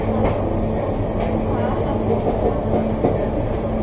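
Steady low hum of a busy shop interior, with indistinct chatter of people and a few light clicks.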